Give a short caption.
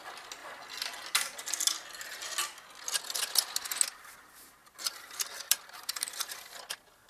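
Marbles rolling and clattering down the plastic tracks and funnels of a miniature building-brick marble run.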